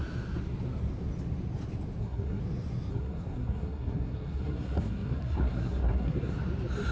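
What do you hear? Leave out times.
Inside an MTR Kwun Tong Line C-train car pulling out of a station and running along the elevated line.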